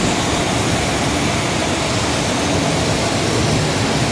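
Model trains running on a large three-rail layout: a steady rolling rumble and hiss with a faint low hum.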